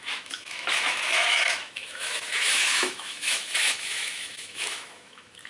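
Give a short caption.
Polystyrene foam clamshell box being closed and a paper napkin crumpled in the hands.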